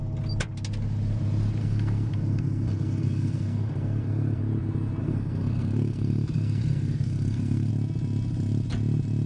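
1985 Mazda RX-7's rotary engine idling steadily through a homemade stainless exhaust with its add-on silencer fitted. It is heard first from inside the cabin, then louder from outside toward the tailpipe. A sharp click comes about half a second in and another near the end.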